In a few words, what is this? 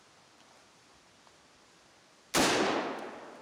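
rifle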